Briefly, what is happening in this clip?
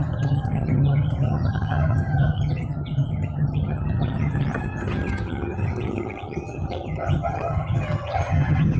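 Roosters crowing and small birds chirping, while a trowel scrapes and smooths wet cement mortar.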